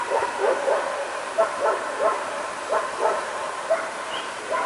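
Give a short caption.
A dog barking.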